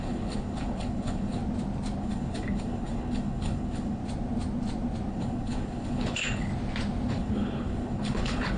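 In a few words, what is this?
metal tools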